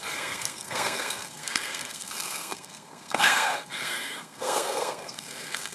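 A cyclist breathing hard from the effort of climbing a hill, about one breath a second, the loudest about halfway through.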